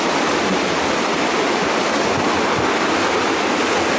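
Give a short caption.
Ocean surf breaking and washing over a rocky lava shoreline: a steady, unbroken rush of waves with no single wave standing out.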